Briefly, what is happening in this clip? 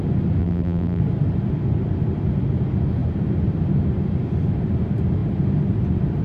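Jet airliner cabin noise during the landing approach: a steady, deep rush of airflow and engines with no change in level.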